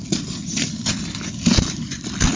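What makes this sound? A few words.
footsteps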